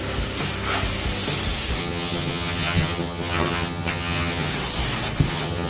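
A rag rubbing over the oiled surface of a wooden bowl, wiping off excess tung oil, with a couple of light knocks along the way.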